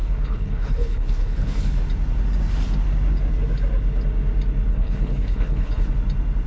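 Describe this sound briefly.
Semi truck's diesel engine running at low speed, heard from inside the cab as a steady low rumble, with a few light clicks now and then.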